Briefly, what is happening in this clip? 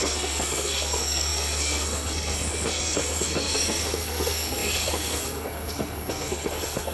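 Diesel-hauled passenger train rounding a tight curve, its wheel flanges squealing in several high, steady tones over a low, steady drone.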